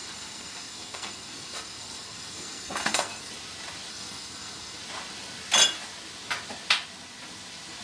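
Rummaging in an open refrigerator: scattered knocks and clinks of cans and containers, a longer clatter about two and a half seconds in and the loudest sharp knocks about five and a half and six and a half seconds in, as a cardboard case of beer cans is pulled from a shelf.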